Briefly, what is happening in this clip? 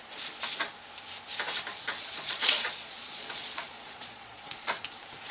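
Hands pressing and rubbing a layered die-cut paper piece down onto a card: irregular paper rustles and light taps, with longer brushing strokes as the palm smooths it flat.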